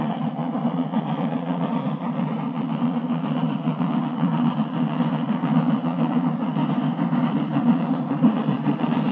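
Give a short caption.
Steam motor coach running along the track toward the listener, the sound of its engine and running gear on the rails growing steadily louder as it draws near.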